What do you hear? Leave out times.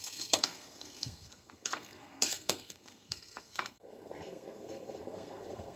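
Dough balls deep-frying in hot oil in a metal pan, sizzling steadily, with a metal slotted spoon clicking and scraping against the pan as they are stirred and turned.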